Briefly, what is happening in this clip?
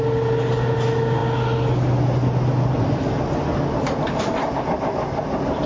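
Class 455 electric multiple unit heard from inside the carriage while accelerating: the traction motors whine, climbing steadily in pitch over the rumble of the wheels on the rails.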